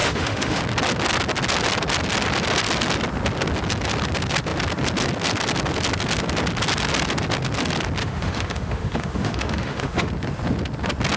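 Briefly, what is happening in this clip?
Heavy wind buffeting on the microphone of a camera mounted on a Yamaha motorcycle riding at road speed, a steady gusty rush with the motorcycle's engine and tyre noise mixed in underneath.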